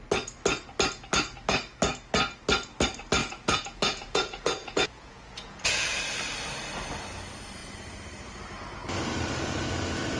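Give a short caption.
Quick hammer taps on a boot's new rubber sole.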